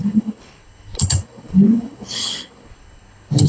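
Two quick computer mouse clicks a little over a second in, amid faint low room sounds.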